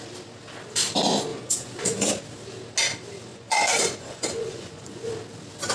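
Steel kitchen utensils clattering: a spoon scraping and knocking against a pan, and a steel lid clinking onto a steel pot, in a string of sharp knocks. The loudest come about half a second in and about three and a half seconds in. The sound cuts off abruptly just before the end.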